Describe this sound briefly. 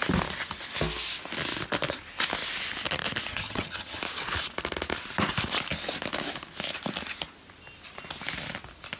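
Retail packaging being opened by hand: irregular tearing, crinkling and rustling of plastic and cardboard.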